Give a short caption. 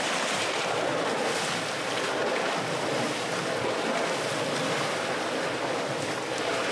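Continuous rushing of a fumarole's steam vent and hot spring, swelling louder now and then.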